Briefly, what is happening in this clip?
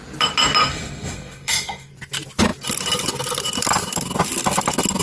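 Small wire whisk beating salad dressing in a glass bowl, its wires clinking quickly against the glass. A few separate, louder clinks come first.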